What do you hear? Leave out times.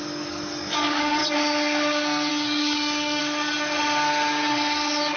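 A greenBull CNC router cutting parts from a sheet, its spindle running with a steady whine throughout. In three long spells the cutting grows louder and harsher, separated by two quieter stretches where the bit moves through lighter passes.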